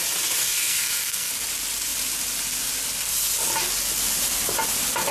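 Chopped vegetables sizzling and frying in a cast-iron Dutch oven while a spoon stirs them. From a little past halfway the spoon scrapes and knocks against the pot several times, with the loudest clinks near the end.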